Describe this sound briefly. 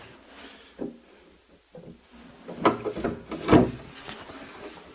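Wooden drawer on new Rockler CenterLine soft-close metal drawer slides being pushed in and pulled out again and again. The slides rub and click, with sharp knocks at the ends of strokes. The slides are being run in: with each stroke the tabs that were bent out bend back and line up, so the drawer slides more easily.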